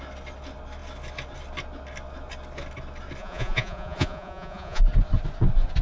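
Cast-iron drill press parts being fitted onto the steel column: faint clicks and light metal scraping, then, a little over four and a half seconds in, several heavy low thuds as the cast-iron table is handled.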